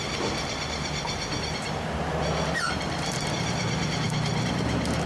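A low steady rumble that grows louder in the second half, with faint steady high tones above it. About halfway through comes one short falling bird chirp.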